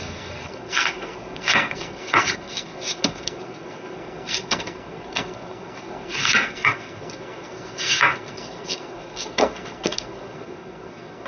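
Knife cutting a watermelon into chunks on a wooden cutting board: irregular sharp chops and knocks, with three quick ones close together near the end.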